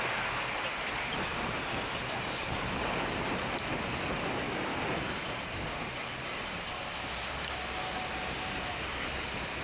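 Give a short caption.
City street traffic heard from a moving bicycle.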